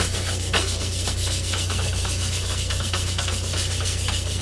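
Oil being rubbed by hand over the bottom of a cast iron wok in quick, repeated strokes, with a steady low hum beneath; this is the wok being given a thin coat of oil for re-seasoning.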